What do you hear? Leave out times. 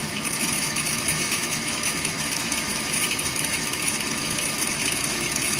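Small balls in a volcano lamp's water tank tapping against the tank's base as they are pushed up and sink back: a faint, continuous rattle of many quick clicks.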